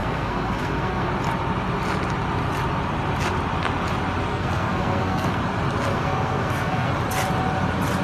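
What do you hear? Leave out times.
Hitachi ZX350H-3 excavator's diesel engine idling steadily.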